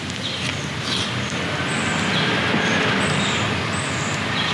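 Small birds chirping in short repeated calls over a broad rush of background noise that swells and grows louder toward the middle, with a few crackles from a wood fire in a fire pit.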